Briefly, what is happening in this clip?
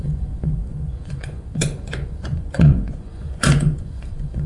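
Screwdriver tightening the small mounting screws of a micro switch in a plastic trolling motor foot pedal: light clicks and taps of the tool and housing.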